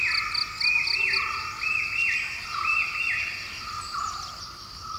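Wild animal chorus of short chirping calls, repeated about twice a second, with a fainter lower series of calls beneath them, thinning out near the end.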